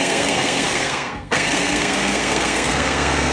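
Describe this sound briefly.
Mitochiba CH-50 electric food chopper's motor running, its double blades whirling through shallots, garlic, candlenuts and peppercorns with a little water and grinding them into spice paste.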